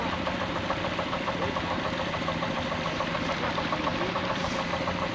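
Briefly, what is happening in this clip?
Two-wheel hand tractor's single-cylinder diesel engine running steadily at an even speed.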